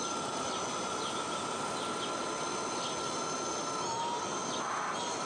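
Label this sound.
drone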